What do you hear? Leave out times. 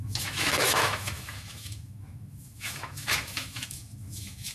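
Sheets of paper rustling and sliding over a table as a drawing is lifted away and a fresh sheet laid down.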